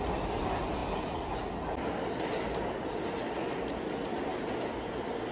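Die-cast toy subway cars rolling along wooden toy track, pushed by hand: a continuous rolling rumble with a few faint clicks as the wheels cross track joints.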